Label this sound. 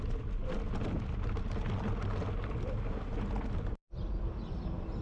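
wind noise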